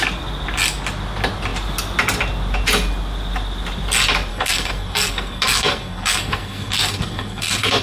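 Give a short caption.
Ratchet and 10 mm socket clicking in short, irregular runs as nylock nuts are tightened onto bolts.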